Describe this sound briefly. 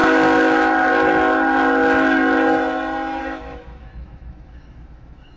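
Diesel locomotive air horn sounding a chord for a grade crossing.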